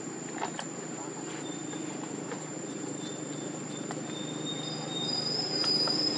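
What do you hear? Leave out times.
Outdoor ambience with background voices and a steady high-pitched whine.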